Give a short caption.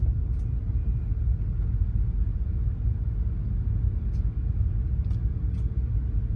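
Steady low rumble of a container ship under way, heard inside the wheelhouse, with a thin steady hum above it and a few faint ticks.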